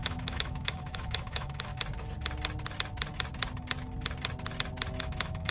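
Typewriter keys striking in a fast, even run of clicks, about five or six a second, typing out on-screen text.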